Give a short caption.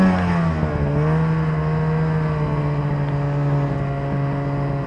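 Snowmobile engine running under throttle through deep powder.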